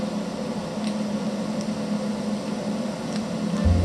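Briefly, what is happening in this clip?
Diced potatoes frying in oil in a pan over very low heat: a gentle, even sizzle with a few tiny pops.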